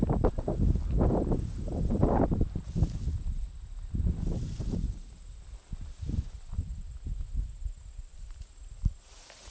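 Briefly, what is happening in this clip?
Footsteps wading through tall dry grass, the stalks swishing against legs, in irregular strokes over a heavy low rumble on the microphone.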